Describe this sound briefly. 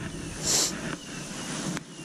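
A small bass splashing and sloshing at the surface on a fishing line as it is reeled in and pulled into the shallows. Sharp clicks and rustles from the rod, reel and hands handling the line sound throughout.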